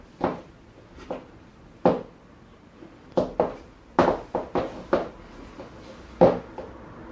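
Stiletto platform high heels clicking on a hard wooden floor as the wearer walks, with a quicker run of steps about four to five seconds in. A single louder knock comes near the end, after the wearer has sat down.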